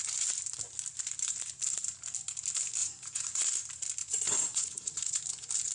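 Close crinkling and rustling right at the microphone, dense rapid crackles that start abruptly, with a louder burst about four and a half seconds in.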